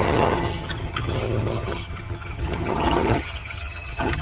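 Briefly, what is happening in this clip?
1/10-scale RC rock crawler's 35-turn 540 brushed motor and geared drivetrain whirring as it climbs, with tyres scraping over rock.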